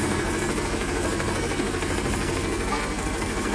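An engine running steadily with an even, fast low pulsing.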